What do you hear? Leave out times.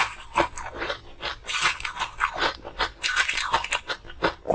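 Close-miked crunching and chewing of hard frozen coloured ice: bite after bite cracking a moulded block between the teeth, a dense, continuous crackle.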